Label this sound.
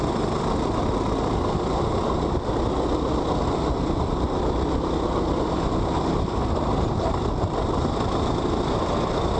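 go-kart engine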